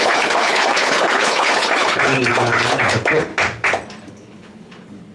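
Audience applauding, a dense spatter of clapping that stops about three and a half seconds in, with a man's voice briefly heard through it.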